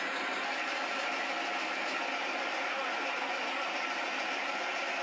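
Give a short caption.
Mr. RC Sound V4 sound module playing a simulated Pratt & Whitney Wasp radial engine running steadily through two 3-inch speakers, with almost no deep bass.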